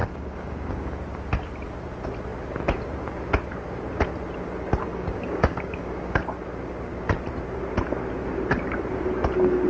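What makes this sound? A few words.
film soundtrack noise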